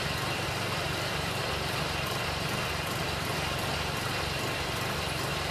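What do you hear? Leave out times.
Riding lawn mower's Kohler Courage 16.5 hp OHV engine running steadily at a constant speed, with no revving.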